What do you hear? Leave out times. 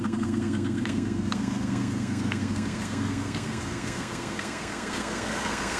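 A vehicle engine idling.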